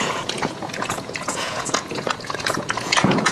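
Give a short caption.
Pigs eating slop from a bowl: chewing and crunching, a continuous fast, irregular run of small clicks.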